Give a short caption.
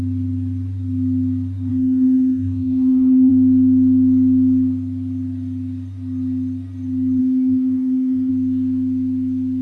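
Crystal singing bowls ringing in two steady, sustained tones a little apart in pitch, slowly swelling and fading.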